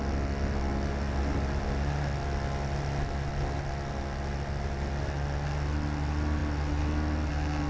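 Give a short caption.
Engine of a Great Planes Slow Poke RC model airplane running in flight, heard from a camera mounted on the plane.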